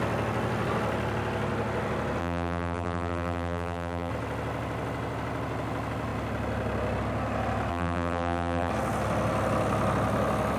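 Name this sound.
tractor engine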